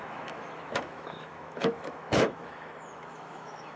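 A few light clicks, then one solid thud of a Toyota RAV4 door being shut about two and a half seconds in.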